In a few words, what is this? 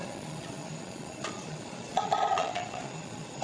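pots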